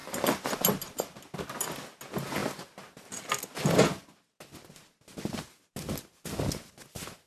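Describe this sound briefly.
A pullover being put on: cloth rustling and rubbing in many short bursts, with brief silences between them.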